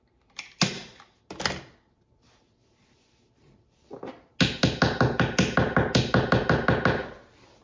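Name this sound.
staple gun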